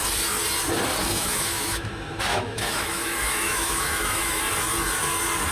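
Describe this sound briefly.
Truck brake shoe lining ground against a spinning abrasive disc on a bench grinder.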